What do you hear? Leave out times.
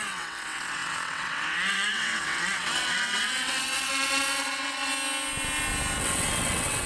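Two-stroke Zenoah gas engine of an RC boat running at speed.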